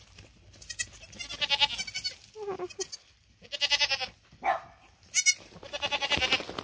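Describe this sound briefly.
Goats bleating again and again, one call after another, some high and wavering, from a herd of adults and young kids.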